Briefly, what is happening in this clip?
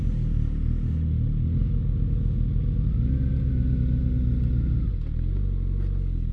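Suzuki GSX-S1000's inline-four engine running as the motorcycle is ridden slowly, heard from the bike. Its note steps up and down in pitch several times.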